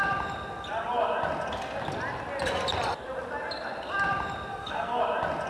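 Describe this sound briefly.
Live basketball game sound in a large gym hall: a basketball bouncing on the court, scattered sharp knocks, and players shouting and calling out throughout.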